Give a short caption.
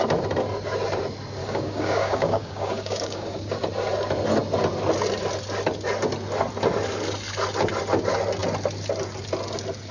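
Water from a garden hose spraying up into a small steam locomotive's ash pan and splashing down onto the ground, washing out ash left after the fire was cleaned out.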